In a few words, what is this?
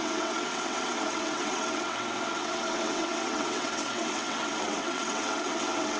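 wood lathe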